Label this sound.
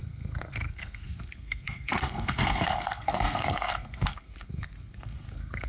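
cat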